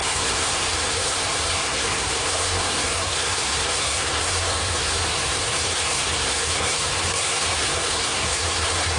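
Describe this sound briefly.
Onion and ginger-garlic paste sizzling steadily in oil in a steel pot, over a steady low hum. A couple of brief soft knocks come late on as tomato pieces drop in.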